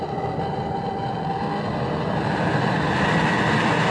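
Hand-held brazing gas torch burning with a steady hissing flame, fed from a gas cylinder by a hose. About three seconds in it gets louder as the gas valve is opened further and the flame grows longer.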